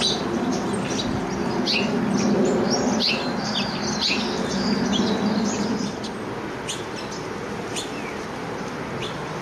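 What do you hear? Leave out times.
Lesser goldfinches giving many short, high chirping calls in quick irregular series, over a steady low background rumble.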